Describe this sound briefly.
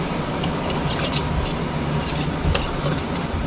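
Metal screw bands being twisted onto glass canning jars.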